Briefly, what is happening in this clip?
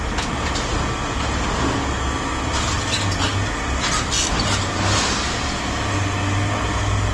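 A steady low engine rumble, like a vehicle or machine idling, with scattered light clatter over it.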